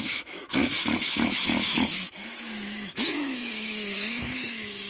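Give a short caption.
A man imitating a pulling tractor's diesel engine with his voice.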